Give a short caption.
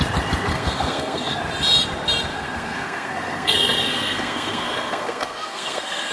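Busy street traffic heard from a moving motorbike: horns honking again and again from the surrounding vehicles over a low engine rumble.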